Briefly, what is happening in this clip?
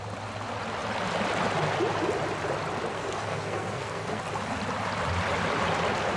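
Water gushing from a stone spout and splashing into a stone temple tank.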